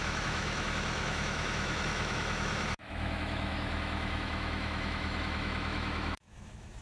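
Case 580N backhoe loader's diesel engine idling steadily. The sound cuts off abruptly about three seconds in, then again about six seconds in, and the last part is quieter.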